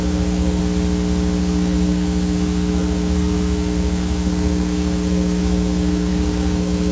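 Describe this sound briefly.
Steady electrical hum with several fixed tones over a layer of hiss, unchanging throughout: the blank signal of a VHS transfer, with no programme sound.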